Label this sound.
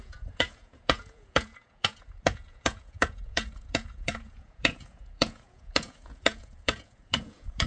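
knocking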